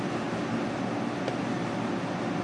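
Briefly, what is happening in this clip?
Steady hum of air-handling machinery, with a few faint ticks of a knife working along lamb rib bones.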